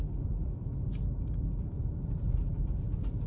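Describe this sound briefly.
Steady low road rumble inside a moving vehicle, with a few light knocks and clicks.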